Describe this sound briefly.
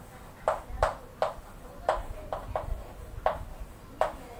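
Chalk tapping and clicking against a chalkboard as words are written: about a dozen sharp, irregular taps, each with a brief ring.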